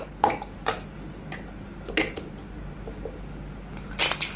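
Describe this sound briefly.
Ice being shaken hard in a metal cocktail shaker.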